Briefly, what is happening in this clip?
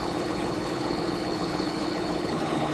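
2001 Lincoln Town Car's 4.6-litre Ford Modular V8 idling steadily on a freshly installed intake manifold.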